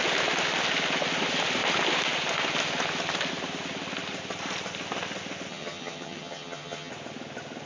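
A felled tree coming down: wood cracking and branches crashing through neighbouring trees, with the heaviest impacts about two seconds in as the trunk hits the ground, then settling debris fading away. A chainsaw idles low underneath.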